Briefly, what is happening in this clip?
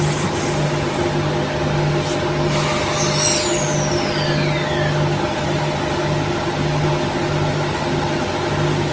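Inside a stationary Transperth A-series electric train carriage: the steady hum of the train's onboard equipment, with a low pulsing tone.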